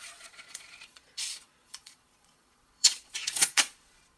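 Plastic tub of mascarpone cheese being handled and opened: a run of sharp plastic clicks and crackles, with the loudest snaps coming about two and a half to three and a half seconds in.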